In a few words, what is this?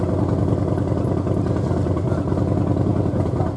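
engine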